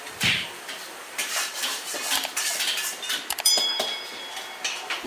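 Scattered clinks and knocks of dishes, utensils and pans in a busy restaurant kitchen, with a couple of dull thumps. About three and a half seconds in, a few quick clicks are followed by a short bright ringing tone.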